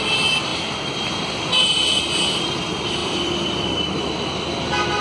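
Street traffic noise with vehicle horns honking now and then.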